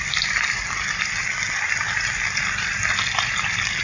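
Chopped garlic and shallots frying in hot oil in a wok with a little curry powder: a steady sizzle with scattered small pops and crackles, the aromatics cooking toward golden.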